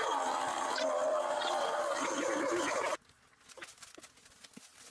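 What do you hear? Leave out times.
Chainsaw cutting into a tree trunk, its engine note wavering up and down under load.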